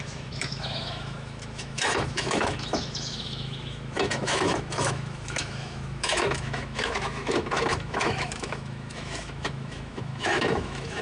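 Ratchet with a T40 Torx bit unbolting an ATV winch from its frame: bursts of ratchet clicking and metal knocks come in several short clusters, with a longer dense burst near the end as the winch comes free. A steady low hum runs underneath.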